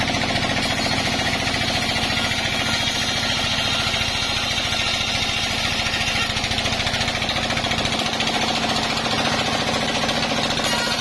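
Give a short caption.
Sawmill band saw running and ripping a log as it is pushed through the blade: a loud, continuous machine noise with a fast, even pulse underneath.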